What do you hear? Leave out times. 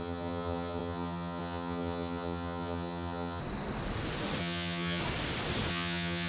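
Waterfall and its cascades: water rushing and splashing over rock, a steady loud rush.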